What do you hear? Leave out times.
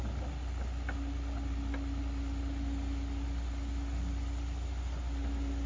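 Hitachi crawler excavator's diesel engine running steadily under a constant whine as the machine moves.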